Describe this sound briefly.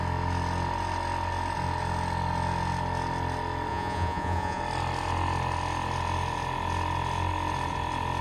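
1948 Evinrude Sportsman 1.5 hp two-stroke outboard motor running steadily under way, a constant buzzing whine over a low rumble.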